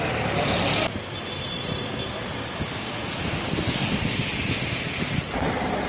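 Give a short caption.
Outdoor ambience of a wet town street: traffic with passing vehicles and a murmur of voices.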